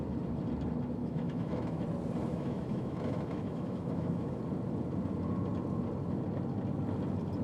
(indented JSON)
{
  "title": "Lithuania, Meiliunai, wind power plant",
  "date": "2011-12-10 11:40:00",
  "description": "small self-built wind power plant",
  "latitude": "56.02",
  "longitude": "24.80",
  "altitude": "65",
  "timezone": "Europe/Vilnius"
}